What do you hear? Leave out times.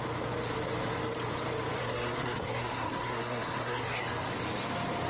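A steady loud rushing noise with a low hum, and a few light knocks of a steel cleaver meeting a wooden chopping block as it slices cooked pork.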